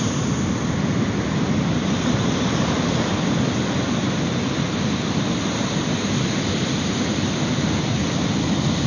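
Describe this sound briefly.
Ocean surf breaking on a sand beach: a steady wash of waves.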